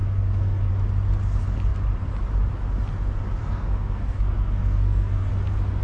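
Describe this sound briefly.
Steady low rumble of running engines.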